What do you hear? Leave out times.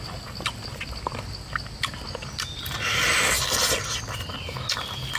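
Close-up eating sounds of grilled chicken being torn apart by hand and chewed: frequent sharp wet clicks and smacks.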